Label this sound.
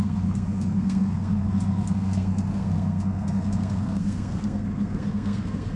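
engine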